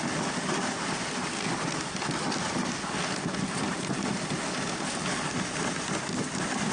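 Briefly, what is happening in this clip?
Dog sled runners sliding over snow, a steady crackling hiss full of small crunches, as a two-dog team pulls the sled along.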